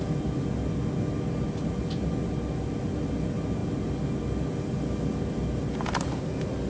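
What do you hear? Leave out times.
Cabin noise of a Tu-154B-2 airliner during start-up.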